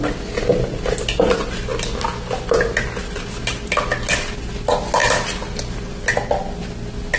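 Small cardboard carton of condensed milk being squeezed and folded by hand over a plastic blender jar: irregular small clicks and crackles of the creasing carton, a few of them sharper.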